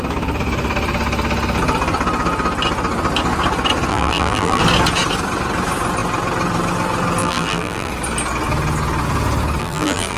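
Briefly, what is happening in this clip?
Diesel tractor engine running steadily at idle.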